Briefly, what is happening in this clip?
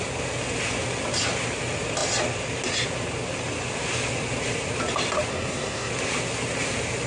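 Bean sprouts, carrots and tofu sizzling in a hot wok as they are tossed with a wooden spatula and a metal spoon, with scrapes and clicks of the utensils against the pan.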